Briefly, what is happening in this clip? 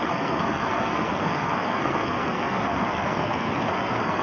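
Shallow rocky stream running steadily: an even, unbroken wash of flowing water.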